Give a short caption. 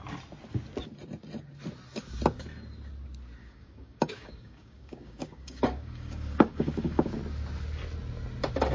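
Scattered clicks and taps of a screwdriver and metal parts on a Wagon R alternator's aluminium end housing.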